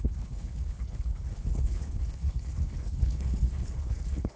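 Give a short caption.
Cubed steak bubbling and sizzling in its own released juices in a nonstick skillet, a dense steady bubbling with scattered pops over a low rumble.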